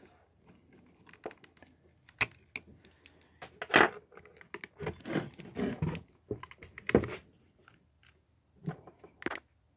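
Scattered clicks, taps and knocks of hand-tool work: steel hemostats and fingers knocking against a chainsaw's carburetor and plastic housing while a plastic carburetor limiter cap is worked loose. The loudest knocks come about four and seven seconds in.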